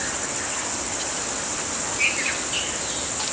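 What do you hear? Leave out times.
Evening insect chorus: a steady high-pitched chirring.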